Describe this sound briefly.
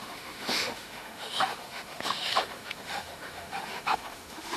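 Two retrievers, a Flat-Coated and a Golden, play-fighting mouth to mouth. There is a string of short, irregular breathy sounds as they tussle.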